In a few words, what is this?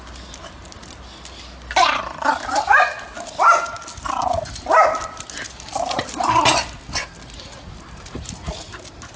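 dog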